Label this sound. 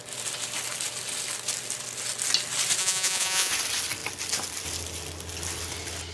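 frying pan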